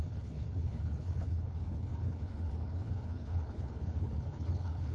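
Steady low rumble of a vehicle's engine and tyres heard from inside its cabin as it moves slowly along a snow-covered road.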